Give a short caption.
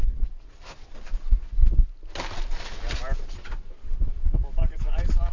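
Ice being poured and shoveled over freshly caught tuna in a boat's fish box to chill the catch.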